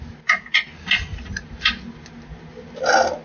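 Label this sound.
torque wrench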